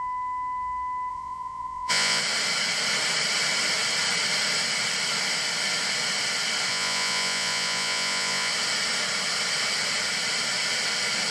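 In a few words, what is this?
television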